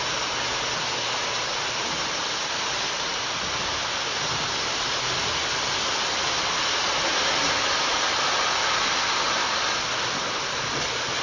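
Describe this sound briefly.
Steady, even rushing background noise with no distinct events.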